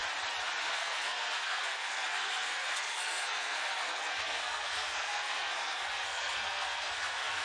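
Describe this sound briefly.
A congregation clapping together in steady, unbroken applause.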